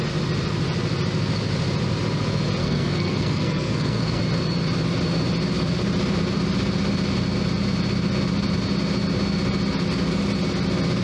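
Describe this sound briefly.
VW 15.190 EOD bus's diesel engine running under way, heard from inside the passenger cabin.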